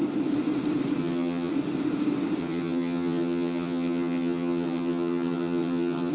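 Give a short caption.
Aircraft cabin noise: the steady low drone of engines and airflow heard from inside the cabin at cruise, unchanging throughout.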